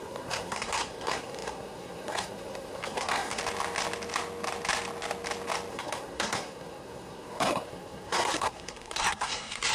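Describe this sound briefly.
3x3 Rubik's cube being speedsolved.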